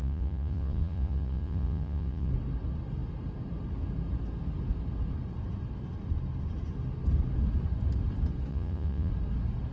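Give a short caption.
A car driving on a city street, heard from inside the cabin: a steady low rumble of engine and tyres on the road.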